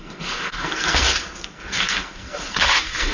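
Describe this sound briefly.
Irregular scuffs and rustles of someone moving over rock and loose stone in a small cave, with a few low bumps of camera handling.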